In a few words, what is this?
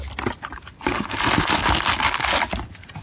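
foil wrapper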